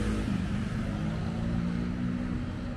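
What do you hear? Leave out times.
City road traffic: vehicle engines running and passing over a steady low rumble.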